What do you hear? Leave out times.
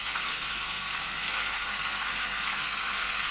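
Espresso machine steam wand steaming milk in a stainless steel pitcher: a steady hiss that slowly grows louder.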